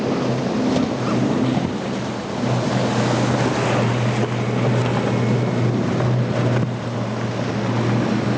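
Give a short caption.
Outboard engines of center-console boats running at speed, a steady drone whose pitch shifts a few times, over the rush and crash of waves and spray against the hulls. Wind buffets the microphone.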